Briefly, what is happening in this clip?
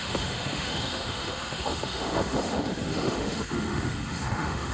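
Jet airliner engines running, a steady whine over a dense rumble.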